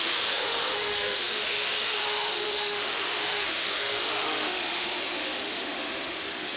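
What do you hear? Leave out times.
A pack of Sportsman stock cars racing on a short track. Several engines rev up and down together as the cars lap, over a steady wash of engine and tyre noise.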